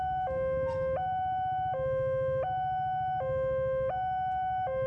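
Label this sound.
crossing alarm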